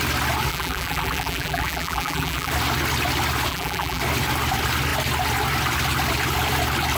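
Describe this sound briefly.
Water jetting from a pipe outlet into a koi pond, splashing steadily onto the surface.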